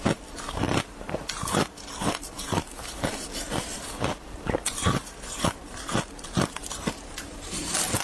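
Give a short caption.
Crushed ice being chewed: many sharp, irregular crunches of ice breaking between the teeth.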